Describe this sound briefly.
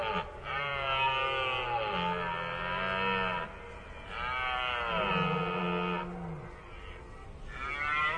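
Red deer stags roaring in the rut.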